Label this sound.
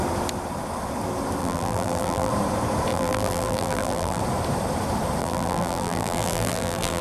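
car engine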